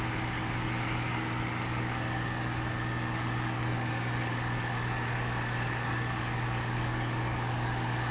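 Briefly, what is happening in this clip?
Heavy diesel engines of tipper trucks and an asphalt paving machine running steadily, a deep, even drone with clear engine tones.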